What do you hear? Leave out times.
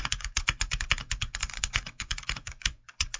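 Steady, fast typing on a stock Redragon K673 Pro 75% mechanical keyboard with Redragon Red linear switches and double-shot ABS OEM-profile keycaps: a continuous stream of key clacks, broken by a couple of brief pauses.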